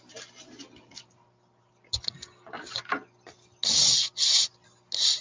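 Foam shipping cooler being handled and opened: a few light knocks and clicks, then two loud scraping rubs of foam near the end as the lid is worked off.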